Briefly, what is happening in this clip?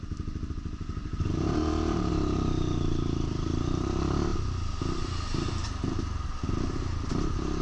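Lexmoto LXR 125's single-cylinder four-stroke engine through a Black Widow aftermarket exhaust, riding on the road.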